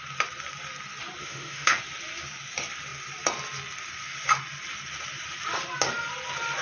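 Spiced potato filling sizzling in a kadhai while a spatula stirs and scrapes it, with a few sharp knocks of the spatula against the pan.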